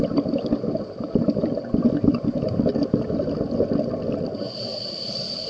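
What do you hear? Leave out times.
Scuba diver breathing through a regulator underwater.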